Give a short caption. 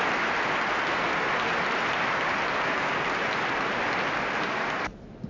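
Large concert-hall audience applauding.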